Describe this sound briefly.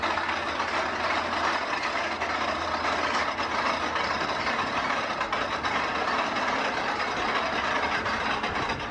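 Zamperla Windstorm steel roller coaster train running along its track.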